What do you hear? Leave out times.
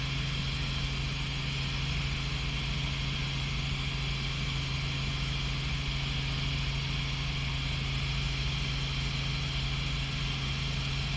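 Robinson R44 helicopter in steady cruise, heard inside the cabin: its engine and rotor make a constant loud drone with a strong low hum and an even hiss above it, without any change.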